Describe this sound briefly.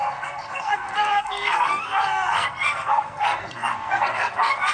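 A pack of hunting dogs barking and yelping together, many calls overlapping without a break.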